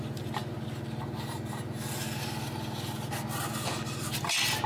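Sharpie marker tip rubbing and scratching across sheet brass while tracing around a paper template, over a steady low hum. A brief, louder scratchy sound comes about four seconds in.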